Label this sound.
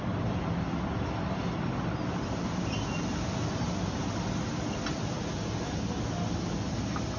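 grain pouring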